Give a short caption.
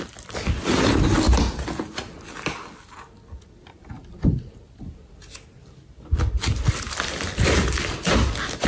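Thick slime mixed with clay and glitter being squeezed and kneaded by hand, giving runs of crackling, popping and squelching.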